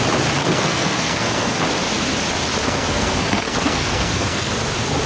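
Steady, loud rush of muddy floodwater and earth pouring down a hillside in a landslide.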